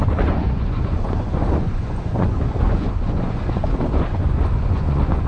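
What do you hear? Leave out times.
Wind buffeting the microphone: a loud, constant low rumble with irregular gusts.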